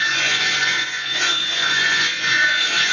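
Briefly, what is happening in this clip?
Panel saw with a 7.5 kW three-phase main motor running steadily, its blade ripping a narrow strip of wood fed along the rip fence.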